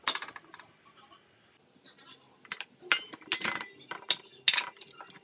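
A knife clicking on a plastic plate as a tomato is cut, then tomato pieces and the plate's edge knocking into a stainless steel bowl. It is a run of clicks and clinks with a short metallic ring, about two and a half to four and a half seconds in.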